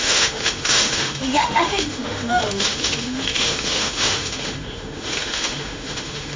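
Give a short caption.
Gift wrapping paper being torn and crumpled off a box by hand, in a run of irregular rips and rustles.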